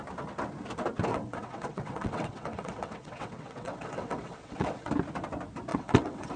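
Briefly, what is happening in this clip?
Rain pattering on the roof overhead, an irregular crackle broken by a few sharper taps.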